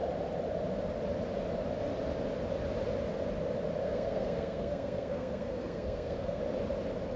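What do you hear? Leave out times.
A steady, deep rumble with no pitch or rhythm, unchanging throughout: an ambient drone under a title card.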